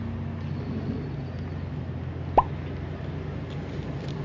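A car engine running with a steady low hum. About halfway through, a single short, sharp chirp that rises quickly in pitch stands out above it.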